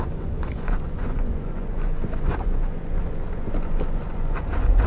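Car engine and road noise heard from inside the cabin while driving: a steady low rumble that grows louder near the end, with a few faint clicks.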